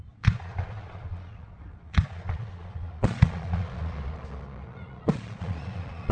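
Aerial firework shells bursting overhead: about six sharp bangs one to two seconds apart, each trailing off in an echo.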